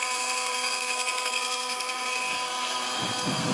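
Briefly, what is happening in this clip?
Electric power tool running while working wood: a steady motor hum and whine that shifts in tone a few times, with a handful of sharp knocks.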